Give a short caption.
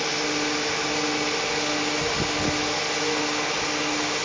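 Machinery running steadily while driving a 24-inch line-stop stopping head into a steel pipe.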